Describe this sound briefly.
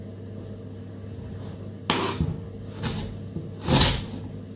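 Kitchen knife chopping on a wooden cutting board while dicing raw mango.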